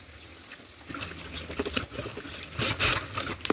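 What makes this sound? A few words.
fabric rustling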